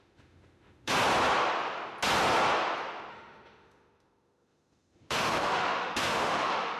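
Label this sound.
gunshot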